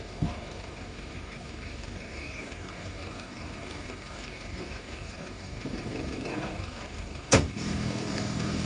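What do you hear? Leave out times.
Open-top jeep's engine running at low revs, a steady low rumble.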